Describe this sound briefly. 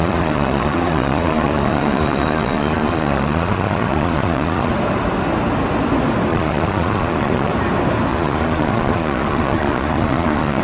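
Steady din of a large railway station: a constant low rumble and hum from trains standing at the platforms and station machinery.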